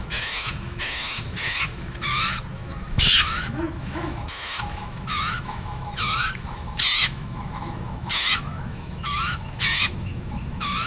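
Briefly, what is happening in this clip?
Juvenile common iora (sirtu/cipoh), about a month old, practising its call.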